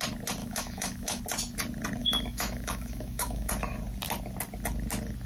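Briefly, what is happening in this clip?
Tabby kitten purring, a steady low rumble.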